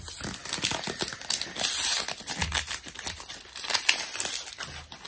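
Crinkling and tearing of a Panini Adrenalyn XL trading-card packet wrapper as it is opened by hand, with irregular crackles and a louder stretch about two seconds in.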